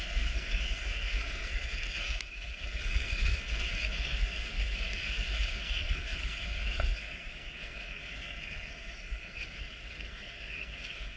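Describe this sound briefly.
Dog sled running on a snow trail behind a six-dog team: a steady hiss of runners and paws on snow.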